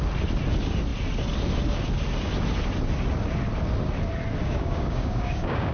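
Wind buffeting a GoPro HERO7's microphone during a downhill ski run, with a steady rushing hiss of skis sliding over packed snow; the hiss gets brighter for about a second, around five and a half seconds in, as the edges scrape through a turn.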